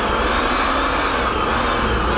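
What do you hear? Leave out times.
Handheld electric paint spray gun.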